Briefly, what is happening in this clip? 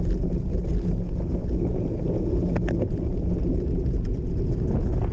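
Cyclocross bike ridden over rough off-road ground: a loud, steady rumble of tyres and frame vibration, with frequent short rattles and clicks throughout.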